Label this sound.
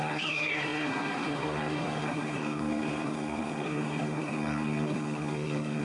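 hawk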